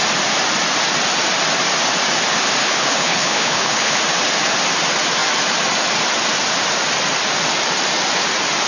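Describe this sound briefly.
Heavy rain falling in a steady, even hiss.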